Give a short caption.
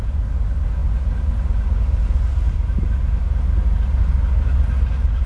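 GE SF30C diesel-electric locomotive running with a steady low engine rumble as it pulls a train of empty wagons slowly toward and up to the listener.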